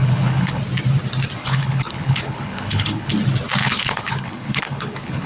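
A pen writing on lined notebook paper: short scratches and taps of the tip as letters are formed, with a louder cluster of clicks about three seconds in.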